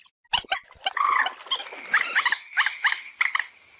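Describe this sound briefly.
Common moorhen calling.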